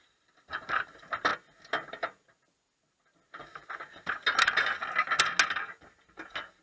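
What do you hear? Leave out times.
Wire crab trap rattling and clanking in irregular bursts as it is handled, heard through the camera's waterproof housing fixed inside it.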